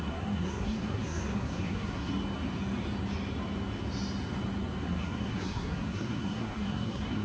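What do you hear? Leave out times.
E531 series AC/DC electric multiple unit standing at the platform with a steady hum.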